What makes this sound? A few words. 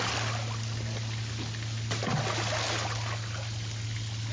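splash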